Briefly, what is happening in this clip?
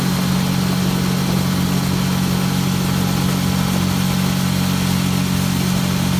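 Small outboard motor driving a canoe, running steadily at constant throttle with an even, low drone.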